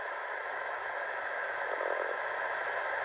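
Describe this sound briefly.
Railroad scanner radio hiss: steady static from an open channel between transmissions, slowly growing louder.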